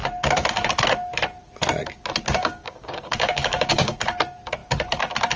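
1993 IBM Model M buckling-spring keyboard being typed on in quick bursts of loud click-clack keystrokes, with short pauses between bursts, the longest about one and a half seconds in.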